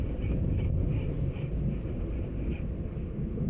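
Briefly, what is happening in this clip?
Wind buffeting the microphone as a steady low rumble.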